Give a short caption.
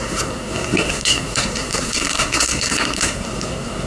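Hands handling plasticine and small objects on a tabletop.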